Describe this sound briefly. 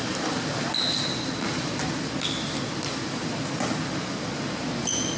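Sneakers squeaking briefly on a hardwood gym floor several times, with a few sharp slaps of a volleyball being tossed and set, over a steady low hum.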